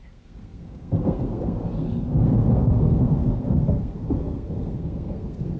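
A roll of thunder during rain: a deep rumble swells in about a second in, is loudest around the middle, then slowly eases off.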